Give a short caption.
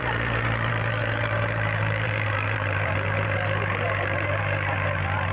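New Holland 480 tractor's diesel engine running steadily under load, pulling a disc harrow through the soil.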